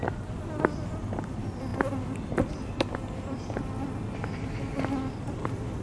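Walking footsteps on stone paving blocks, about two steps a second, over a steady background of insects buzzing.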